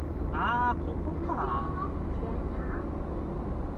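Steady low rumble of a car driving, heard from inside the cabin, with two brief voice sounds near the start.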